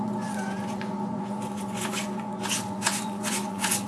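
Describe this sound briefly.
Kitchen knife chopping green onion tops on a wooden cutting board.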